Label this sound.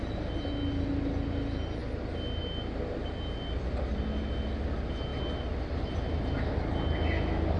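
heavy machinery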